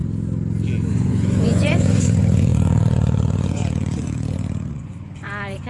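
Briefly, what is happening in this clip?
A motor vehicle passing close by.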